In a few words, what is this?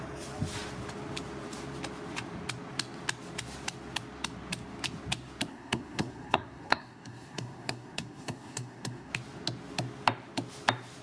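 mortar and pestle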